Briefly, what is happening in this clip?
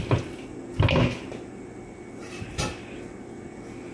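A string of short knocks and clunks as seasoned turkey wings are laid into an air fryer basket and the basket is handled.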